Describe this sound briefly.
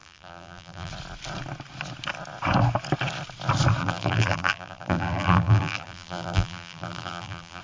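Skis ploughing through deep powder snow among brush, with branches scraping and snapping against the camera and skier.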